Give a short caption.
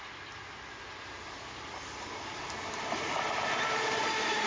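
Broad gauge grain train approaching and passing at speed.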